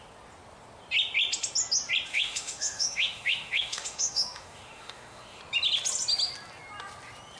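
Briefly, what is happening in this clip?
Songbirds chirping and singing.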